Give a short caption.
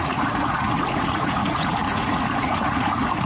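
Small stream spilling over rocks in a short cascade: a steady rush of falling water.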